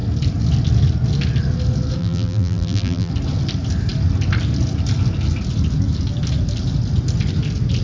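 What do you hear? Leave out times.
Steady rain falling on water.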